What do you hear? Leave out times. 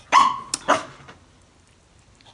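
Dog barking at a table where food is being eaten.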